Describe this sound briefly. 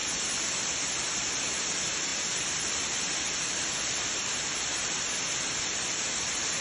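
Steady rushing roar of a large waterfall pouring into a pool.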